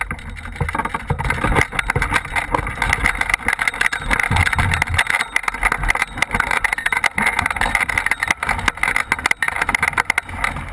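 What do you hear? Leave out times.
Airflow rushing and buffeting over the microphone of a camera mounted on a hang glider in flight: a loud, gusty rushing noise with no engine.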